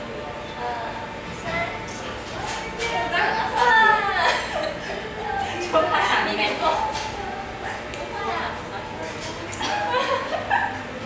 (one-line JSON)
{"title": "Kaohsiung, Taiwan - In the restaurant", "date": "2012-02-25 14:31:00", "description": "In the restaurant, The sound of a group of students talking, Sony Hi-MD MZ-RH1, Sony ECM-MS907", "latitude": "22.64", "longitude": "120.30", "altitude": "10", "timezone": "Asia/Taipei"}